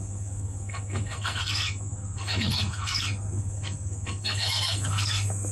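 Male zebra finch calling in three short bouts of quick repeated calls, about a second apart. This is the near-constant calling that the owner takes as the sign of a healthy, lively bird.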